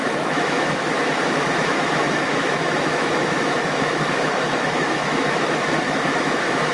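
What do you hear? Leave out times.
Steady engine and propeller noise of a small plane heard inside the cockpit, even in level throughout.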